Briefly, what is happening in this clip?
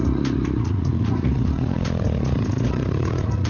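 Pit bike engine running at low revs.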